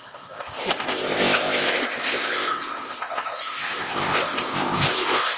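Water splashing and trickling, swelling and fading unevenly, loudest near the end.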